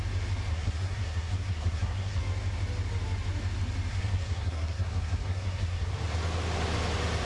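1964 Dodge Custom 880's V8 idling steadily, its engine fan turning on a newly fitted fan clutch that is working without the old howl. About five and a half seconds in, the engine note steps up a little and the rush of air from the fan grows louder.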